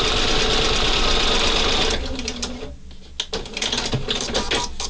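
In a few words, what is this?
sewing machine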